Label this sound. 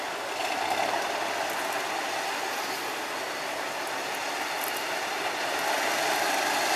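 truck engine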